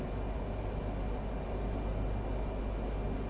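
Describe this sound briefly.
Steady running rumble of a Yamagata Shinkansen Tsubasa train, heard from inside the passenger cabin.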